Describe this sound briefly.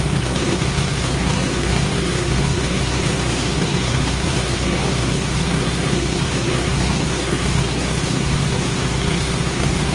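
DeWalt 3600 PSI gas pressure washer running steadily, its engine under load while the spray wand hisses on concrete.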